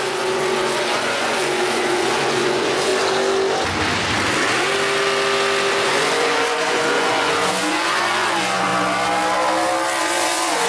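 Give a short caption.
Drag cars' V8 engines at full throttle, revving at the starting line and launching down the strip. The engine note climbs and drops again and again as the cars pull away.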